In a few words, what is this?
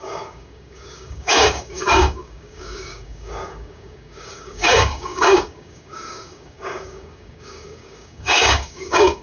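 breathing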